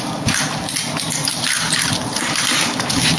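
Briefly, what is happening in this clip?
A front-wheeled walker with tennis-ball glides being pushed along concrete, with shuffling footsteps: an irregular, steady run of scrapes, clicks and knocks.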